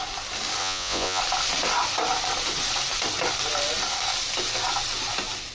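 Fried soya chunks sizzling in a nonstick kadhai as a wooden spatula stirs them, with short scrapes and taps of the spatula against the pan. The sizzle dies down near the end.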